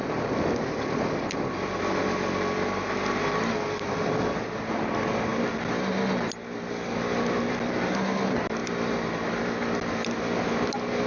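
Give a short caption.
ATV engine running while the quad is ridden along a rough, muddy trail, its pitch wavering up and down with the throttle, over wind noise on the microphone. A few sharp knocks stand out here and there.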